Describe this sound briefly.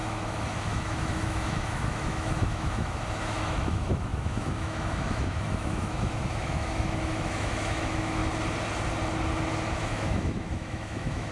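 Claas Lexion 450 combine harvester running under load while cutting wheat: a steady drone of the engine and threshing machinery with a constant hum.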